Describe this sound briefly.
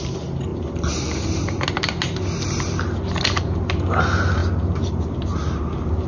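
Sharp plastic clicks and knocks of a Shimano brake-hose tool being handled and fitted on a hydraulic brake hose.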